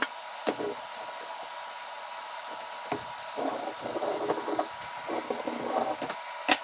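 Handling sounds of a thin metal heart-shaped tin on a wooden block: a few sharp clicks and taps, and scratchy rubbing in the middle stretch as a pencil traces around the tin's edge, over a steady faint hum.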